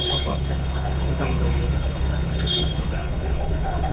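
Road traffic of motorcycles, scooters and cars, with a steady low engine rumble. Two brief high-pitched beeps come about a quarter second in and again near three seconds.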